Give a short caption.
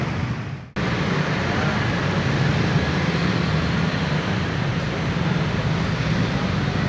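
Steady road traffic noise.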